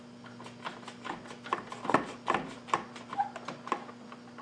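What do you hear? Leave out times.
Scattered clicks and knocks as a plastic pipe is handled and positioned against a wooden fence on a drill press table.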